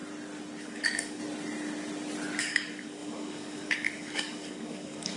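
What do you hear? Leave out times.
Light metal clicks and clinks as a steel bearing lock plate is set over the bearing in a ceiling fan's end cover and pressed into place by hand, about six scattered taps, with a steady low hum underneath.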